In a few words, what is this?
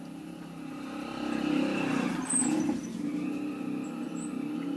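vehicle engine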